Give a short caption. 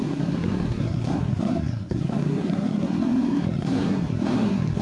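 Bored-up Yamaha Vega ZR single-cylinder four-stroke engine running through a prototype silent-type exhaust.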